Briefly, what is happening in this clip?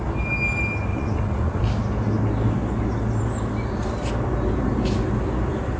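Steady rumble of background road traffic, with a few faint, brief bird calls above it.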